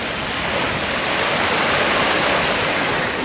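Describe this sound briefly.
Small waves washing up on a sandy beach.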